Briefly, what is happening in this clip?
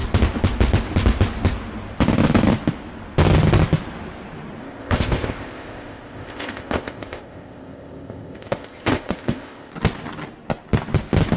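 Fireworks display with aerial shells bursting.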